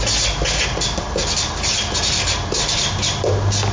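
Marker pen writing a word on a paper sheet: a quick run of short, faint strokes.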